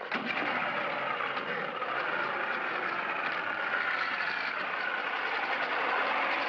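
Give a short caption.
A few knocks.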